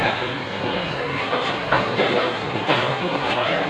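A cleaver cutting through a stingray's wing on a wooden chopping block, a few short knocks and scrapes over a steady din of market chatter.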